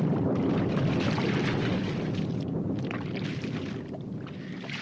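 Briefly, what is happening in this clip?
Birds calling in jungle, with short chirps and falling whistles.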